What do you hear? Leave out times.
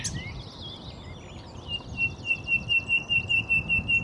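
Common nightingale singing.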